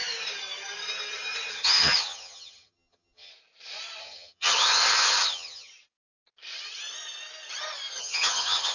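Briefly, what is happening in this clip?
Electric drill boring holes through a wooden handle block clamped in a steel vise. It runs in several spells.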